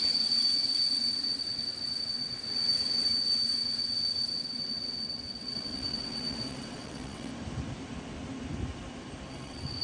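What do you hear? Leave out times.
PKP Intercity electric locomotive and its passenger coaches passing close by, the locomotive's hum falling in pitch as it goes past.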